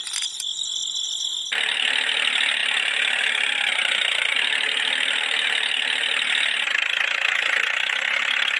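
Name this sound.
motor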